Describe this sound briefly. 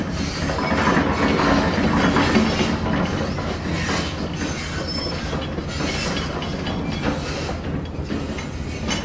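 Hydraulic excavator's diesel engine running steadily under load.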